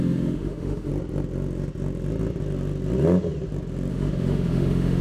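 BMW S1000RR inline-four with an SC Project aftermarket exhaust, idling steadily. A little under three and a half seconds in, it gives one quick throttle blip that rises and falls in pitch.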